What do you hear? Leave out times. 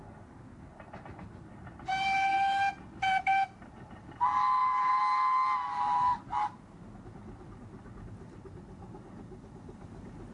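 Narrow-gauge steam locomotives double-heading a passenger train.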